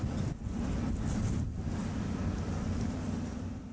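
Wind buffeting the camera's microphone: an uneven low rumble that swells and dips.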